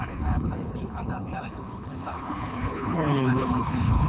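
A man's voice speaking, fainter and farther off than the main narration, in short phrases over a steady background hiss of outdoor noise.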